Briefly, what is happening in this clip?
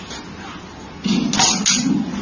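A plastic water bottle knocking and tapping on a shelf top as it is handled and swatted by a cat, a string of sharp separate knocks.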